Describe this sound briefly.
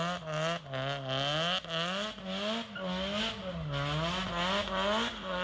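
Nissan 200SX (S15 Silvia) doing donuts and drifting.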